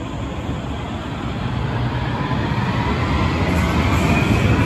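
High-floor light rail train pulling out of an underground station, its wheels rumbling on the rails and growing louder as it gathers speed, with a faint rising whine from the traction motors.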